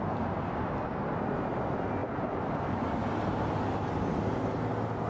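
Road traffic passing close by: the steady engine and tyre noise of vehicles on the street.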